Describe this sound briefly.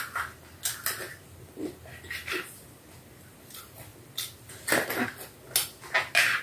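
Crisp panipuri shells cracking as they are broken open and filled with a spoon, with the spoon clicking on the plate and crunching as they are bitten.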